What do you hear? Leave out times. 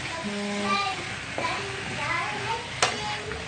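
Chicken, onion and potatoes frying in a pan with a steady sizzle, stirred with a wooden spatula. Voices come in now and then behind it.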